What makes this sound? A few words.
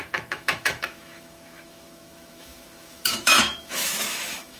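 whisk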